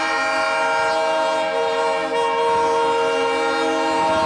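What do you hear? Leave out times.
GE B23-7 diesel locomotive's multi-tone air horn held in one long, steady blast.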